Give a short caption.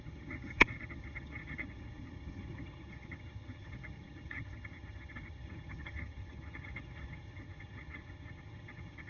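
Truck driving slowly through mud on a rain-soaked dirt road, heard from inside the cab.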